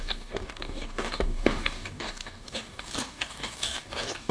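Close-miked eating sounds: a person biting into and chewing a fried dahi kebab, with many short, irregular crunches and mouth clicks.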